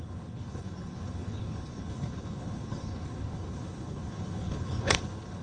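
Golf club striking the ball on a tee shot: a single sharp click about five seconds in, over a steady low background hum of the course.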